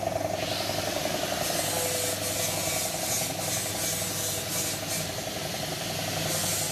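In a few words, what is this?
spray gun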